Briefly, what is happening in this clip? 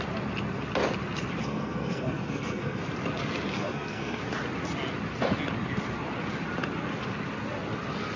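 Outdoor ambience: wind on the microphone with indistinct voices in the background and a few sharp clicks.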